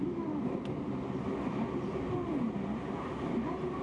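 Electric commuter train running, heard from on board: a steady rumble of wheels and running gear, with wavering tones that glide up and down.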